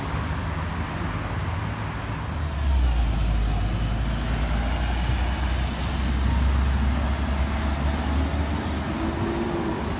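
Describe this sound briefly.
Road traffic: a steady rumble of passing vehicles.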